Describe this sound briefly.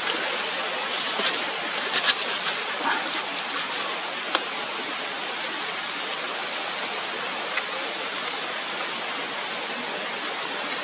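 Steady hiss of background noise.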